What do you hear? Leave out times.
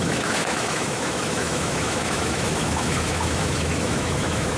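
Steady trickle of shallow running water.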